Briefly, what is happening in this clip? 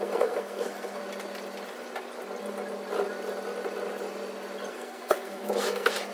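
Cloth rubbing and squeaking on window glass.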